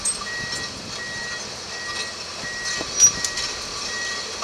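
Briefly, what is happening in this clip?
Komatsu PC200-10 hydraulic excavator running.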